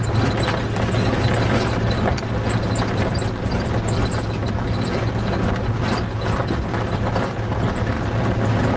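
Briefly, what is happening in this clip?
Off-road vehicle driving over a rough desert dirt track: the engine runs with a steady hum under constant rattling and knocking from the bumpy ground.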